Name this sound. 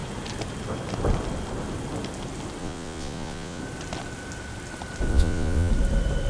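rain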